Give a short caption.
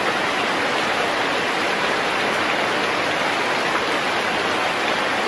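Steady rainfall, an even hiss of rain hitting surfaces, with no change in strength.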